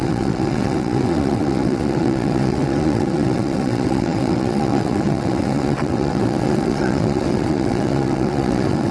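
Steady low rumbling outdoor noise at a rocky tidepool shore, with one faint click about five and a half seconds in.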